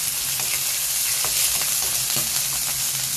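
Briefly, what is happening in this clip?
Chicken pieces with ginger and garlic sizzling steadily in a non-stick frying pan, stirred with a wooden spatula that clicks and scrapes against the pan now and then. The chicken is being fried to render out its fat.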